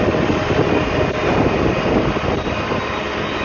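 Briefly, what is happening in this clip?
Semi truck's diesel engine running steadily in neutral to power the walking-floor trailer's hydraulic drive as the floor slats push a load of distillers dried grains out the back.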